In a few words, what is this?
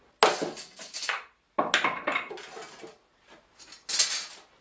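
barrel hoop hammering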